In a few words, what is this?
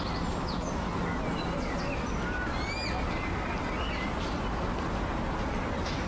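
birds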